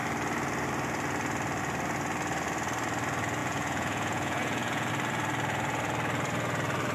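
A boat's engine running steadily at an even speed.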